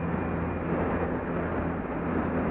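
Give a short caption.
Steady drone of a skydiving jump plane's propeller engines inside the cabin, mixed with rushing wind through the open jump door.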